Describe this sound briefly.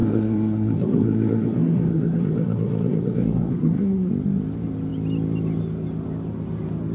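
A small engine drones steadily and fades away.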